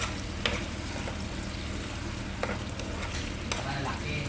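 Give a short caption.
Pork asado simmering and sizzling in sauce in a frying pan while a plastic spoon stirs it, with a few light knocks and scrapes of the spoon against the pan.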